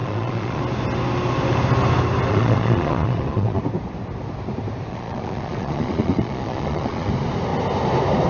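Diesel freight train passing close below: the locomotive's steady engine note ends abruptly about three seconds in as it goes under the bridge, then the train of open box wagons rumbles and clatters past.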